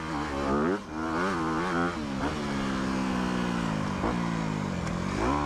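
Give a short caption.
Honda CRF250R dirt bike's four-stroke single-cylinder engine running under way on a trail ride. Its revs climb and drop over and over as the throttle is worked.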